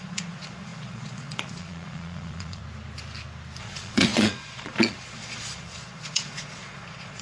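Pliers clicking and clacking on a metal ring terminal as its barrel is pinched onto a heavy-gauge battery cable. A few light ticks come first, then two loud clacks a little past halfway, another shortly after, and one sharp click near the end, over a steady low hum.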